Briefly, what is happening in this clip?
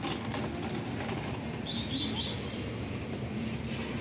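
Steady hum of road traffic along a city street.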